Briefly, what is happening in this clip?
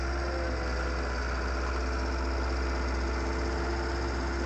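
Engine of the machine powering a silt sock auger bucket, running steadily at high revs while the auger churns through frozen mulch.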